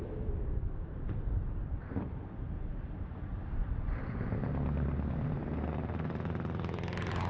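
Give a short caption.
Scania 4-series truck engines revving hard under acceleration as the trucks drive up and past, loud throughout.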